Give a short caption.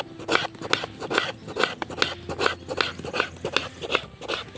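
Kitchen knife slicing a tomato on a wooden cutting board.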